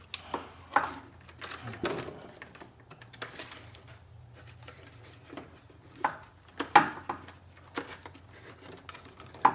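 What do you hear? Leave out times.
Hard plastic instrument panel and a round gauge being handled and pushed together for a test fit: irregular small knocks and clicks.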